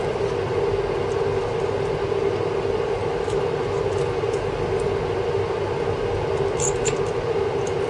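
Copper desoldering braid under a hot soldering iron squeaking steadily as it is slid back and forth over circuit-board pads, cleaning them. The squeak is a sign of good friction between braid and pad, with a couple of faint ticks about seven seconds in.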